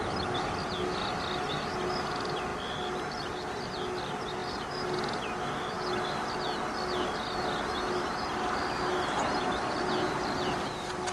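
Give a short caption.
Many small birds chirping in quick, overlapping calls, over a steady distant hum of aircraft engines.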